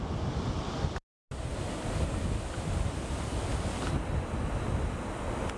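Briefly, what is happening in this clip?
Atlantic surf washing on the shore under wind buffeting the microphone, a loud, even rush with a heavy low rumble.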